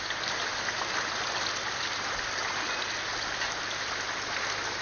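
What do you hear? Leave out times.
Fast-flowing flash floodwater rushing steadily through a flooded street, an even churning wash of water.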